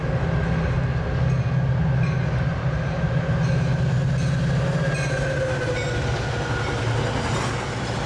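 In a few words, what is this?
train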